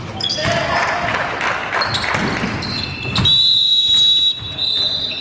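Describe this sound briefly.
Basketball game sounds in a gym: players' voices and a ball bouncing on the hardwood floor.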